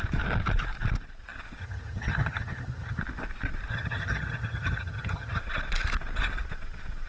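Wind rumbling on a GoPro's microphone, with rustling and knocks as the camera is moved about.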